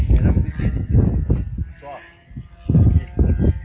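Indistinct talking: a voice speaking in short phrases, with a brief pause about halfway through.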